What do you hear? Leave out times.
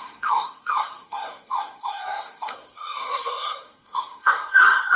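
Bernese Mountain Dog puppy crying.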